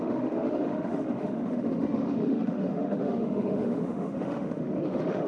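Military jet aircraft flying overhead, their engines a steady, even noise that holds throughout.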